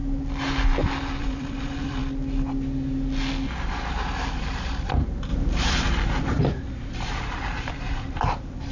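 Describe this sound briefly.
Fingers pressing into and stretching bubbly slime, a fluffy slime left to stand for days so that air bubbles rise through it: a continuous fine crackle of bubbles bursting.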